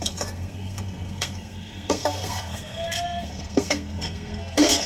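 Steel ladle scraping and clinking against a steel kadai as fried capsicum pieces are scooped out of hot oil, over the sizzle of the oil. There are several sharp knocks, the loudest near the end, and a steady low hum underneath.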